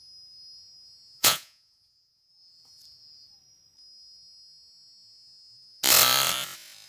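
A single sharp air-rifle shot about a second in. About five and a half seconds in comes a louder noise lasting under a second.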